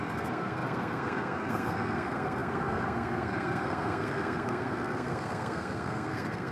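Steady riding noise of a Super73 S2 electric bike rolling on asphalt: wind buffeting the camera microphone together with the hum of its fat tyres on the path.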